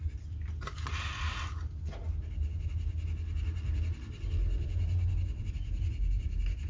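Soft-core Castle Art colored pencil scribbling back and forth on paper to fill a swatch square: a faint, fine scratching, over a low rumble.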